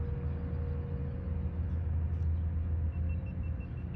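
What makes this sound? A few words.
vehicle engine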